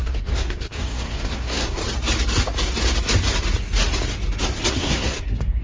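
Rustling and rubbing close to the microphone in irregular bursts, louder from about two seconds in and stopping about half a second before the end.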